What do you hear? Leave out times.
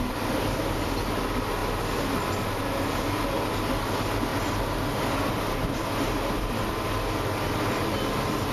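Deutz tractor's diesel engine running steadily at road speed, heard close up from the bonnet, with a constant hiss of road and wind noise over the engine note.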